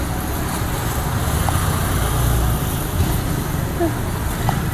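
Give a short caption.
Steady outdoor background noise: a low rumble with hiss across the range and a few faint ticks, with no clear single source.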